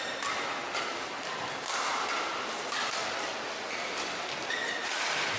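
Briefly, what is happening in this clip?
Badminton rackets striking the shuttlecock in a fast doubles rally, about seven sharp hits at uneven spacing, a few with short shoe squeaks on the court floor between them.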